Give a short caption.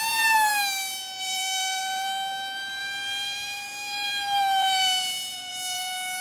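High-pitched whine of an RC model plane's 2205 2300kv brushless motor spinning a 5045 propeller in flight.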